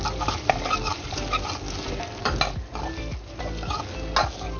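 Potato cubes and cumin seeds sizzling as they fry in hot oil in a kadai, stirred with a metal spoon that scrapes and gives a few sharp knocks against the pan.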